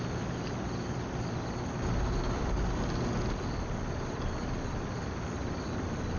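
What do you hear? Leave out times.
Insects trilling steadily on a high pitch over a low, steady hum.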